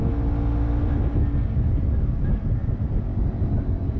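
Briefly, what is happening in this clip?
Yamaha TW200's single-cylinder engine running as the motorcycle rides along, over a heavy low rumble.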